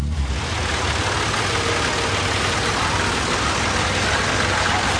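Vintage tractor engines running, with a small tractor driving slowly past close by and a steady low engine rumble throughout.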